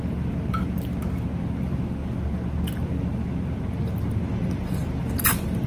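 Close-up eating sounds: a metal fork twirling black bean noodles on a plate, with a few soft clicks, then one sharp, loud click about five and a half seconds in as the forkful goes into the mouth.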